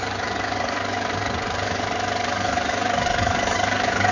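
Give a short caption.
Old carbon-arc film projector running, its film mechanism clattering in a steady, even rhythm over a motor hum and growing slowly louder.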